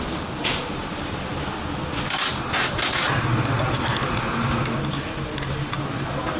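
A few sharp metallic clinks as a spanner is handled and fitted onto the nut on a starter motor's drive-pinion shaft, clustered about two and a half seconds in, with a lighter click about half a second in, over a steady low hum.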